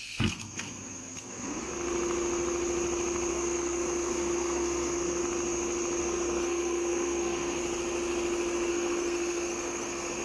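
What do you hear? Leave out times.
Computerised multi-head leather pattern sewing machine running.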